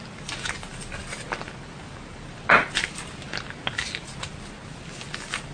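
Plastic piping bag crinkling as it is squeezed to pipe slime, a scatter of faint ticks and crackles with one louder sharp crackle a little before the middle.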